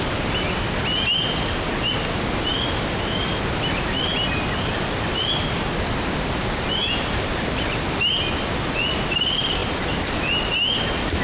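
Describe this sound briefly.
Outdoor evening ambience.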